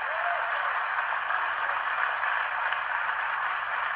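Audience applauding steadily. It is played back through a device's speaker and re-recorded, so it sounds thin.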